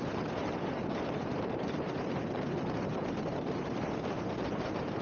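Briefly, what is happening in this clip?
Loud, steady wind rushing over the camera's microphone at riding speed on a motorbike, with no engine note standing out.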